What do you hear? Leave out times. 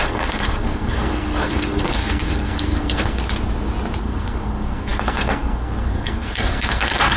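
Magazine pages being turned and handled: a few short paper rustles and crinkles.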